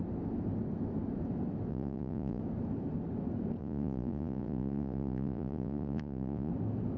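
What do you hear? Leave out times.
Airbus A380 cabin noise during the climb after takeoff: a steady low rush of engine and airflow noise from the Engine Alliance GP7200 turbofans, heard from a window seat over the wing.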